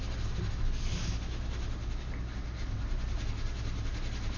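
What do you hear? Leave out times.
Pencil shading on paper: soft scratching strokes as a shadow is hatched in, over a low steady hum.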